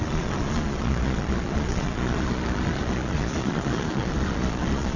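Bombardier R62A subway train running away down the tunnel just after passing through the station: a loud, steady rumble of wheels on the rails.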